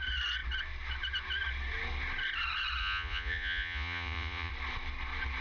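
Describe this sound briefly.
Car drifting on wet pavement: the engine revs up and down over and over while the tyres slide and hiss through standing water, over a constant low rumble.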